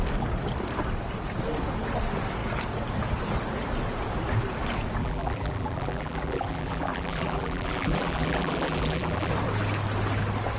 風櫃洞, Magong City - Wave
Wave, Next to the rock cave
Zoom H6 + Rode NT4